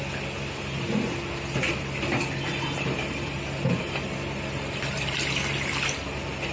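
Steady hiss of a pot of curry simmering on a gas burner, with a few light clinks; near the end, liquid is poured into the pot.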